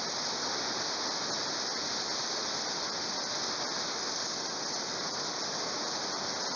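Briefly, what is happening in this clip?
Torrential rain pouring down steadily, a dense, even hiss.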